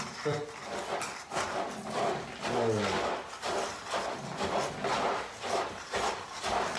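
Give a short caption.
Several cats eating wet food from cans.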